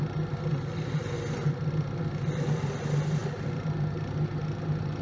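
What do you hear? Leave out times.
Grizzly wood lathe running with a steady motor hum while a turning tool cuts the spinning wooden blank, the scraping, hissing cut of the tool on the wood coming and going.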